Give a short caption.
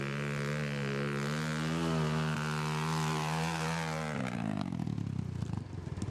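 Motoland XR 250 enduro motorcycles, single-cylinder four-stroke 250s, revved hard again and again, the engine note surging up and dropping back several times as the rear wheels spin in deep mud.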